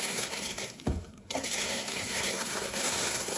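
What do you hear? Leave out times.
Clear plastic produce bag crinkling and rustling as it is handled and opened.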